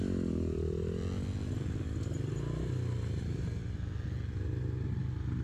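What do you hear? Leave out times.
Small pit bike engine running close by.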